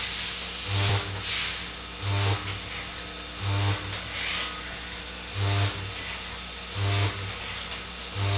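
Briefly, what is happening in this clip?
CNC machine spot-drilling and chamfering holes in steel with a Nine9 W-type 145°/90° NC spot drill at 6000 rpm under flood coolant.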